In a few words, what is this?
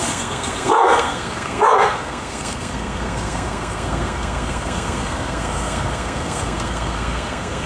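dog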